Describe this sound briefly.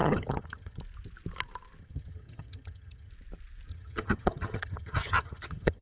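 Underwater ambience on a coral reef, heard through a camera housing.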